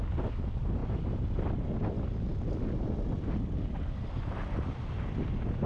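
Blizzard wind buffeting the microphone: a loud, steady low rumble with irregular gusty rushes.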